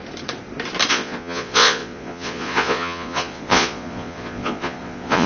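A string of irregular sharp clicks and knocks, with louder knocks about one and a half, three and a half and five seconds in.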